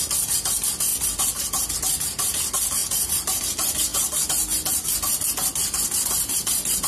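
A hand whisk beating curd in a glass bowl: quick, even strokes of wet swishing and rubbing against the glass, several a second.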